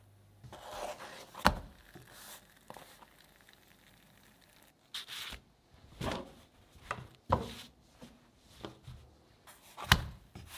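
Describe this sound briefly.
Close-up kitchen handling sounds: a scattered run of brief, separate taps and scrapes as flatbreads are handled in a frying pan and on a plate.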